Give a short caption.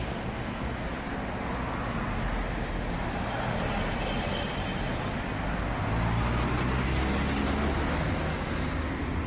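City street traffic: a steady wash of road noise from passing cars.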